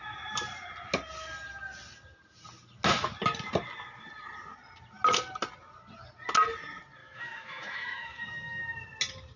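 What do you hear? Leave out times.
Axe chopping firewood on a chopping block: sharp wooden chops, three hard blows among several lighter knocks.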